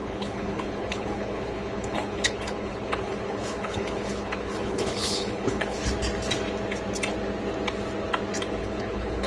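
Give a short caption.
Two-week-old puppy suckling milk from a baby bottle: many small, irregular smacking and sucking clicks over a steady low hum.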